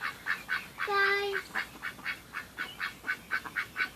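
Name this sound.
duck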